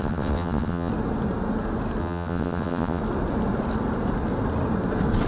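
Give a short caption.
Steady road and engine noise of a car driving, heard from inside the cabin.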